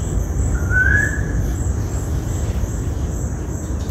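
Insects chirring in a steady high pulsing band, with a single short rising bird whistle about a second in, over a low steady rumble.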